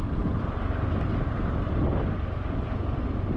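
Steady rumble and rush of a moving vehicle, with wind buffeting the microphone.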